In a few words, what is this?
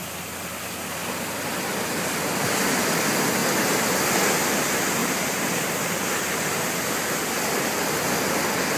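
ocean surf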